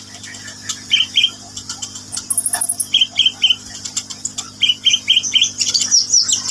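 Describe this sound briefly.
A caged kolibri ninja (van Hasselt's sunbird) singing. It gives bursts of rapid, very high-pitched chittering trills.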